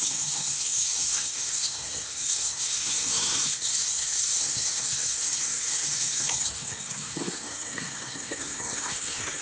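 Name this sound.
kitchen faucet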